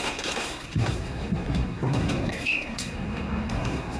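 Light metallic clicks and taps of bolts and a hand tool being worked at the turbo-to-exhaust-manifold flange, with one short high-pitched squeak about two-thirds of the way through.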